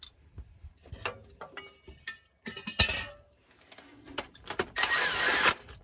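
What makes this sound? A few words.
aerosol spray can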